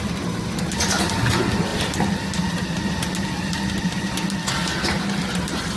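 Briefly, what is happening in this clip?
Automatic plastic cup packing machine running: a steady motor hum with frequent, irregular mechanical clicks and clatters as the stacked plastic cups are fed along.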